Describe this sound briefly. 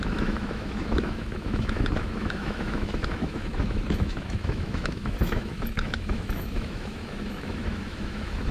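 Mountain bike descending a rocky downhill trail: a continuous rush of wind across the camera microphone, tyres rolling over rock and dirt, and frequent small knocks and rattles from the bike.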